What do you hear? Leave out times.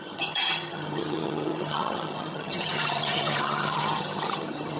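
A steel spoon clinks and scrapes against an aluminium cooking pot as thick ground masala paste is poured in and stirred into chicken gravy.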